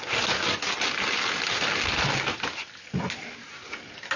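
Thin plastic bag crinkling as it is handled, with fried Oreos being coated in powdered sugar inside it, for about two and a half seconds. A few light knocks follow near the end.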